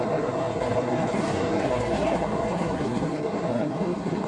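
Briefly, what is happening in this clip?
MAN NL 313 low-floor city bus heard from inside while driving: engine and drivetrain running with a steady drone and a faint high whine that falls in pitch.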